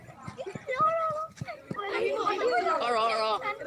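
Several voices talking over each other, children's voices among them, building up from about a second in. A few light clicks and knocks come in the first two seconds.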